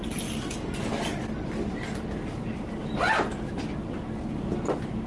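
Zipper on a fabric backpack being pulled, the loudest zip a short rising rasp about three seconds in, with a sharp click about a second later.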